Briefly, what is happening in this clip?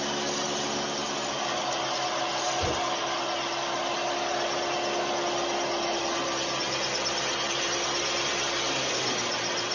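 Small electric motor of a miniature wheat thresher running steadily with a pitched hum, its pitch dipping and recovering several times.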